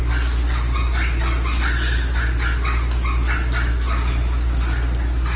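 Caged rosellas, an eastern and a crimson rosella, giving a run of short chattering calls for a few seconds over a steady low hum.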